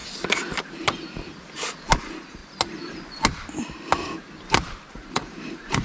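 Repeated sharp knocks, about one and a half a second and about nine in all: a hand tool used in place of a mallet, striking a poly pipe sprinkler riser and its fitting.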